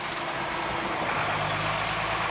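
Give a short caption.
Fendt 610 LS tractor's diesel engine running under way, heard from inside the cab.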